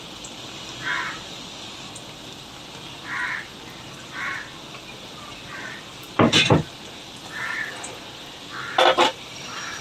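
Crows cawing again and again in the background, about ten short calls. Two loud clatters of a metal utensil against the cooking pan stand out, one a little past the middle and another about two and a half seconds later.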